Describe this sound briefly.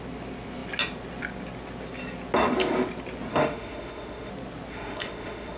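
A metal fork and dishes clinking and knocking a few times, mostly light.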